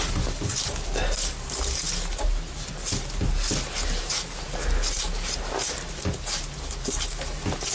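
Irregular small clicks, taps and scrapes of a hand tool turning the last screws on the aluminium valve body of a Mercedes 722.6 automatic transmission.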